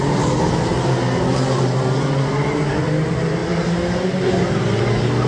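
Several BriSCA F2 stock cars' engines running hard as the cars race past one after another. Their notes overlap and rise and fall gently as they go through the bend.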